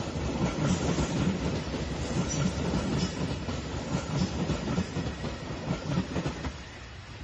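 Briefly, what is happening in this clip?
JR Shikoku 2700 series diesel limited express train passing close by, its wheels clattering over the rail joints in a quick, even rhythm.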